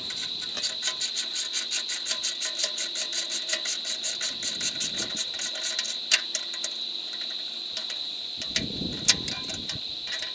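Cicadas making a steady high-pitched buzz, with a hand ratchet clicking rapidly, about six clicks a second, for the first half as it spins a bolt loose, then a few scattered clicks.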